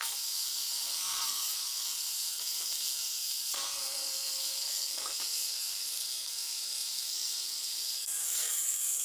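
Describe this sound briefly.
A paintbrush stroking paint onto a cast-iron vice: soft, irregular swishes over a steady hiss.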